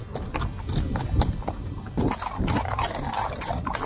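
Hooves of a pony and a horse walking on a wet, stony gravel track: irregular clopping and crunching on the stones, with splashes through shallow water.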